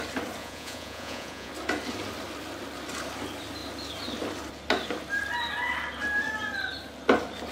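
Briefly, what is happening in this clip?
A spoon scrapes and knocks against an aluminium pressure cooker as soaked basmati rice is tipped in and stirred through the vegetables.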